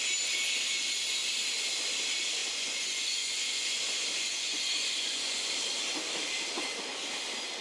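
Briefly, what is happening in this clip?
Container freight train hauled by an EF210 electric locomotive passing close by: steel wheels running on the rails in a loud, steady hiss, with thin squealing tones at times.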